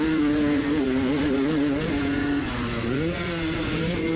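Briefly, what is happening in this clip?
Two-stroke motocross bike engine revving hard and easing off again and again as it is ridden around the track, its pitch climbing and dropping with the throttle and gear changes, heard close up from on the bike.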